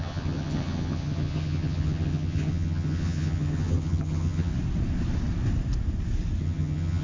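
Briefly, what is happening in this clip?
Strong wind buffeting the microphone over sea waves washing and breaking against breakwater rocks.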